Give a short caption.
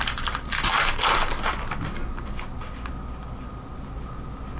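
Trading cards rustling and sliding against each other as they are flipped one by one from one hand onto the other, in two crisp bursts.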